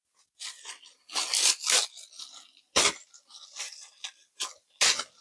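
Clear plastic film packaging being pulled and torn open by hand: irregular crinkling, with three sharper crackles about one and a half, two and a half and four and a half seconds in. The wrap is a little tough to get into.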